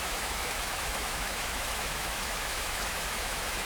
Wuhletal, Biesdorf, Berlin - river Wuhle, train passing-by
Berlin, near S-Bahn station Wuhletal, water flow of river Wuhle, a freight train passing-by
(SD702, DPS4060)